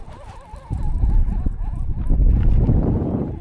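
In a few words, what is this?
wind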